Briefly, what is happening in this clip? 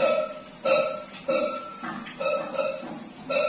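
Metal spatula tapping against a metal tray of fried aubergine slices.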